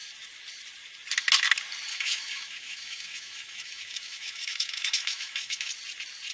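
Felt-tip pen stroking across paper: a run of quick, scratchy strokes that starts about a second in, over a faint hiss.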